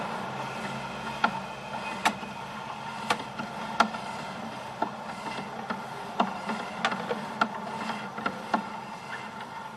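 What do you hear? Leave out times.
Sewer inspection camera push cable being fed down the line over rock debris.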